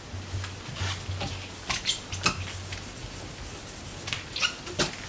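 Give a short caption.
A cloth in a rubber-gloved hand wiping painted wooden banister spindles.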